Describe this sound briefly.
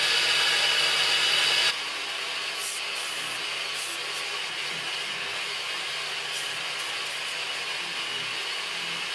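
Bench grinder with a homemade belt-sander attachment running.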